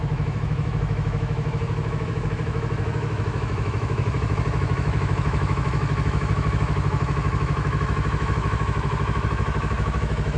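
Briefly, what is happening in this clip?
Kawasaki Z650RS's 649 cc parallel-twin engine idling steadily.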